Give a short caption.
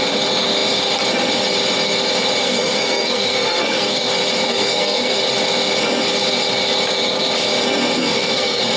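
Mill City Roasters 1 kg drum coffee roaster running steadily, its rotating drum and fan giving a constant mechanical rattle and hum with scattered small clicks, the sound of coffee beans tumbling in the drum mid-roast.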